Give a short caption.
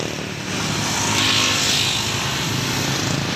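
Small motorcycle engine idling steadily, a low even hum.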